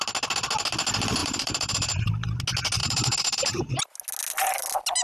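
Rapid, even hammer blows on steel as the rivets of a Yamaha Sniper 150 clutch housing are peened over against a hard metal block, re-riveting the housing and its damper. There is a short pause about one and a half seconds in, and the hammering stops about three and a half seconds in, followed by lighter metal handling sounds.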